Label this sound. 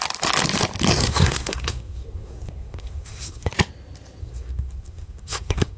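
card pack wrapper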